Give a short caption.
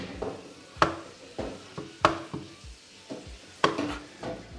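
A chef's knife slicing a tomato on a wooden cutting board.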